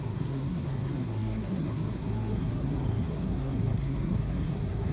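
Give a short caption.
Lawn mower engine running steadily, its pitch shifting slightly up and down now and then.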